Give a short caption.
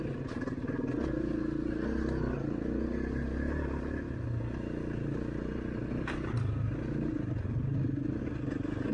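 Off-road motorcycle engine running over a rough rocky trail, its revs rising and falling with the throttle, with stones clattering and scraping under the wheels and the odd sharp knock as the bike hits rocks.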